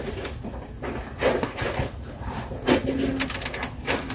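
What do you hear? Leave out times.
A dove cooing in a few short, low coos, with scattered sharp knocks and rustles around it.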